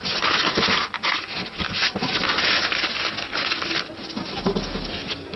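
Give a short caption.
A sheet of paper being folded and creased by hand on a wooden table: faint, irregular rustles and scrapes.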